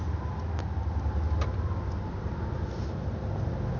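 A steady low rumble of background noise, with two faint clicks about one and a half seconds into it.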